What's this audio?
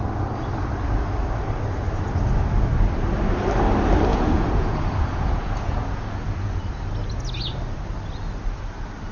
Soundscapes > Nature
Sub-Urban Garden Ambience with Birds Singing
Just the ambience of my garden, with the sounds of nature, the occasional vehicle going by and a bit of wind. Recorded with a 1st Generation DJI Mic and Processed with ocenAudio